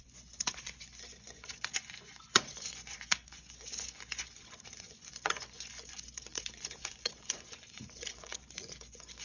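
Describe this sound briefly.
Hard reformed chalk blocks being crushed and crumbled by hand: irregular sharp cracks and snaps, with gritty crumbling and grinding of chalk between them.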